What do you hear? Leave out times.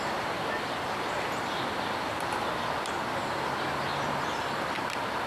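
Steady outdoor rush of background noise with no clear tone.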